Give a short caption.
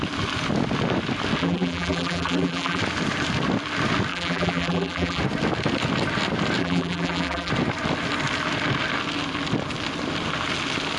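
Bicycle riding along a trail, heard from on the bike: a steady crackling rolling noise full of small clicks and rattles from the tyres on the path surface.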